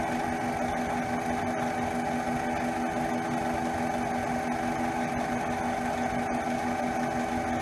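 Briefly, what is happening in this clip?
CNC-converted mini lathe running with its spindle motor and stepper-motor drives whining steadily while a 2-flute end mill bores aluminum.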